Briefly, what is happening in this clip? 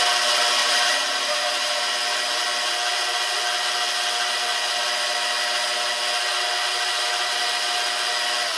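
Milling machine spindle running as an end mill takes a light cut across a brass part.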